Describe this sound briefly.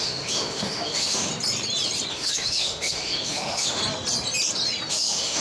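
A flock of caged lovebirds chattering.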